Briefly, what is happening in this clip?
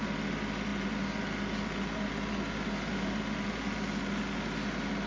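John Deere 3038E compact tractor's three-cylinder diesel engine running steadily at a constant speed.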